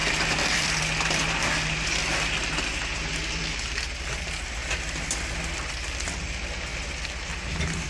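Engine of a heavy six-wheeled logging truck running at low speed as the loaded truck creeps down onto a steel ramp. It is a steady low rumble whose held note eases off about three and a half seconds in.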